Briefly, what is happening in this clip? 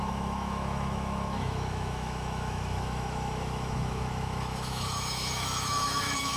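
A small engine running steadily at low speed.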